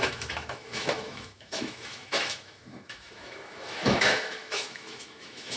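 Scattered light knocks and clicks of footsteps and an interior door being handled in an empty house, with one louder thump a little after four seconds in.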